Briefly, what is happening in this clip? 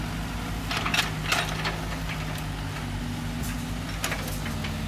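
Mini excavator's engine running steadily.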